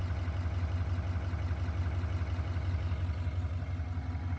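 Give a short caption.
Chevrolet Silverado 3500 HD's 6.6-litre Duramax V8 diesel idling steadily with an even low pulse.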